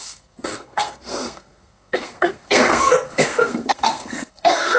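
A few short hissing puffs, then a run of harsh coughs from a young woman choking on Febreze air freshener that she has just sprayed.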